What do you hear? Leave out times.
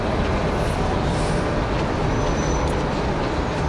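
Steady low rumble of outdoor background noise.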